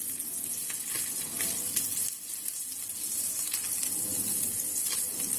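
Small dried fish sizzling steadily as they shallow-fry in oil in an aluminium pan. A few light clicks come from a fork against the pan as the pieces are turned over.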